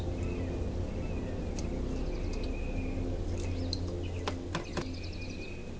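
A steady low droning hum with short, repeated bird chirps above it, and a couple of brief clicks a little after the middle.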